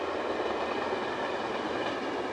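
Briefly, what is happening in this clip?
Electric locomotive-hauled passenger train running over a concrete viaduct.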